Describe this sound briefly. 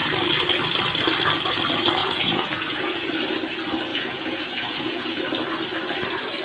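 Aquarium water circulating.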